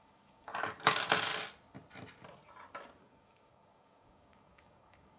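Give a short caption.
K'nex plastic rods and connectors clicking as they are snapped together and set down on a wooden table: scattered sharp clicks.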